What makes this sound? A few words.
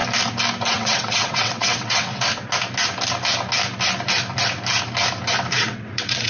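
ratchet wrench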